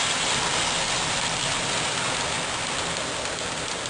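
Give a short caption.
HO scale model grain train's covered hopper cars rolling along the track: a steady rushing noise with a few faint clicks.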